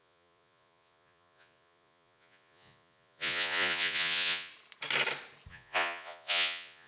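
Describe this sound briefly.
Polished tumbled stones clicking and clattering against one another as hands sift through a pile of them, in two spells with a quiet pause between.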